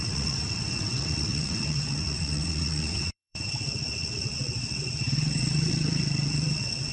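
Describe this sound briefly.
Forest ambience: a steady high-pitched insect drone with a low rumble underneath.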